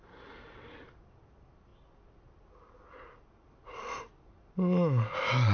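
A young man's voice: a short sharp breath in about four seconds in, then a voiced groan falling in pitch and a long, loud exhaled sigh near the end. A faint rustle in the first second.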